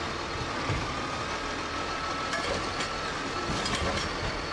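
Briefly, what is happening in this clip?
Automated side-loader garbage truck running at the curb while its hydraulic arm lifts and dumps a trash cart: a wavering hydraulic whine that shifts in pitch as the arm moves, over the engine, with a series of sharp clanks from the cart and arm hitting the hopper.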